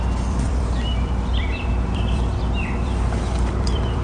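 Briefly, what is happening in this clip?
Outdoor ambience with a steady low hum and scattered short bird chirps.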